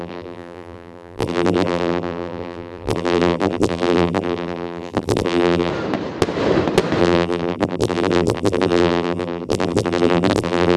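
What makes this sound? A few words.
fireworks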